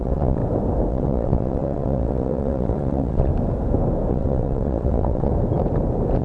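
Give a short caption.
Steady, muffled rumble of wind and road noise picked up by a bicycle-mounted camera riding through city traffic, with a few faint clicks scattered through it.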